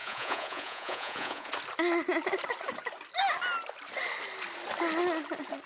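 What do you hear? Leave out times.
Water splashing and sloshing in a swimming pool as two people play in it. A woman's short squeals of laughter come over it a few times.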